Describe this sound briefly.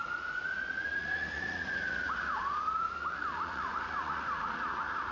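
Siren of a 2007 Mercedes-Benz Econic aerial ladder platform fire engine on an emergency turnout.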